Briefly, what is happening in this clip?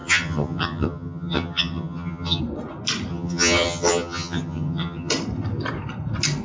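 Close-miked chewing of a mouthful of malatang, a spicy noodle soup: many small wet smacks and clicks of the mouth.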